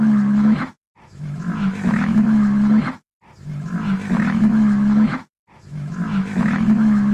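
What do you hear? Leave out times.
A cat calling in two repeated patterns.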